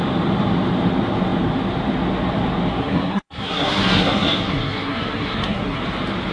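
Steady road and engine noise of a moving car, with a brief total dropout about three seconds in.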